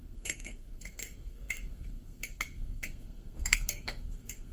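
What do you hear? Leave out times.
Hazetac Jigsaw balisong being flipped: faint, irregular clicks of its aluminium handles knocking against the blade's tang pins as it swings open and shut.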